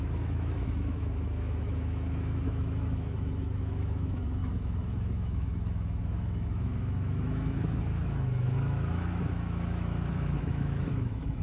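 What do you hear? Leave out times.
ATV engine running under way, loud and continuous, its pitch rising and falling a few times with the throttle.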